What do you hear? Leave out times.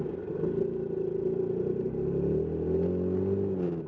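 Vehicle engine running steadily at low speed over a rough gravel road.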